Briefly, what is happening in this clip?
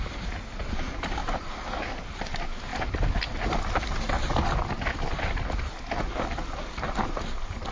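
Wind buffeting an action camera's microphone on a fast mountain-bike descent, mixed with rattling and knocking from the bike and its tyres on a rough dirt trail.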